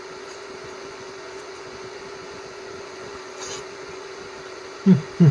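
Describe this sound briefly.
A man chuckling.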